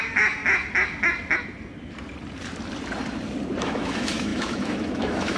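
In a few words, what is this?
duck call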